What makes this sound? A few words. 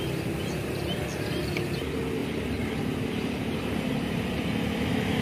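engine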